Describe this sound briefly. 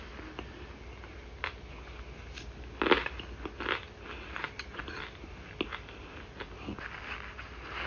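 A person biting and chewing chunks of cornstarch close to the microphone: irregular crisp crunches, some much louder than others, scattered throughout.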